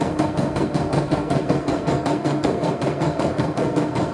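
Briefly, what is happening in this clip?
CNY E960 computerized embroidery machine running, stitching out a design with a fast, steady needle rhythm.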